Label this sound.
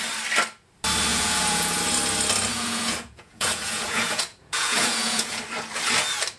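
cordless drill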